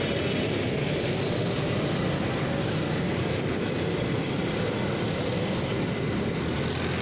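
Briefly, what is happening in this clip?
Steady traffic and engine noise heard from a vehicle moving along a busy road, a dense, unbroken rumble.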